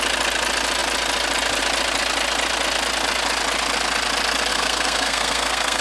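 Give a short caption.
Hino J08E straight-six turbodiesel truck engine idling steadily, heard up close in the open engine bay.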